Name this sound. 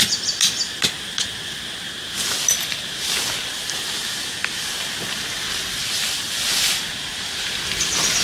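knocks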